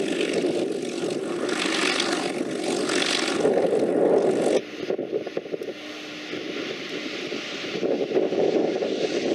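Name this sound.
aircraft engine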